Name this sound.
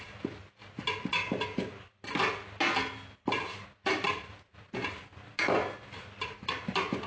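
pot stirring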